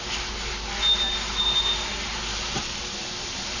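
A cloth rag rubbing over a plastic dashboard, a soft steady hiss over a low background hum. A faint high tone sounds for about a second near the middle.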